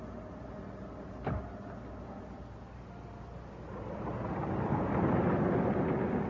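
A car door thuds shut once, about one and a half seconds in, then the car pulls away, its noise swelling over a couple of seconds and fading again near the end.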